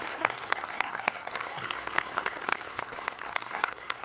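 Audience applause: many hands clapping together, steady and thinning a little toward the end.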